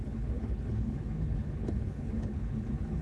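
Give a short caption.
Inside a car's cabin while driving.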